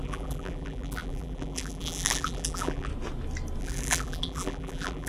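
A person biting and chewing a mouthful of food close to a microphone: soft wet chewing with crisp little crunches now and then.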